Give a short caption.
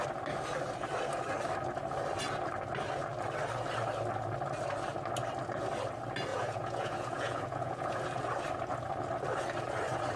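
A spoon stirring pasta and Alfredo sauce in a pot, with scattered sharp clicks and scrapes of the utensil against the pot over a steady low hum.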